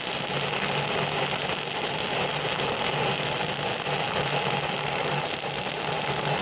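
MIG welding arc running steadily on 70C cored wire under C25 shielding gas at 27.5 volts and 400 wire feed speed, an unbroken welding noise through the second pass of a joint over ceramic backing tape.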